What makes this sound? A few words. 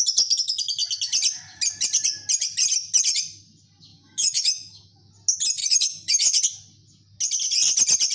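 lovebird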